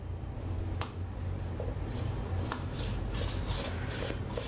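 Metal palette knife spreading frosting round the sides of a cake on a steel plate turned by hand. There are a couple of sharp clinks of metal on metal, then repeated soft scraping strokes from about two seconds in, over a steady low hum.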